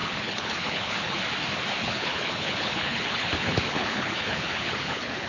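Steady rain falling, an even hiss throughout, with a couple of short low knocks about three and a half seconds in.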